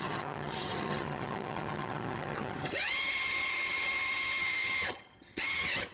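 Pneumatic air ratchet driving a running-board bracket bolt into the truck's frame. It makes a rattling, ratcheting run for about three seconds, then a steady high whine that cuts off about four and a half seconds in, followed by one short burst of the same whine.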